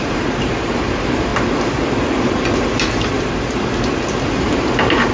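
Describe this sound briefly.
Cumin seeds, nigella seeds, curry leaves and round dried red chillies sizzling steadily in hot oil for a tempering (tadka), with a few scattered pops.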